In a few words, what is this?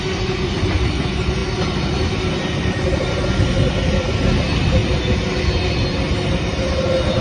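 train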